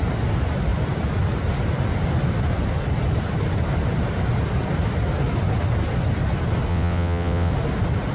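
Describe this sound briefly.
Wind buffeting the microphone: a steady rushing noise with a strong, fluttering low rumble.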